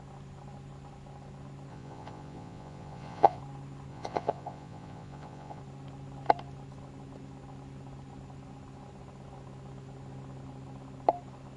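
A steady low hum with a few sharp knocks over it: one about three seconds in, a quick cluster of three or four a second later, then single ones about six and eleven seconds in.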